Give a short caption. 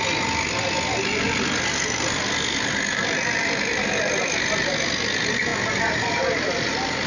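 Electric straight-knife cloth cutting machine running steadily, its vertical blade cutting through a tall stack of layered fabric.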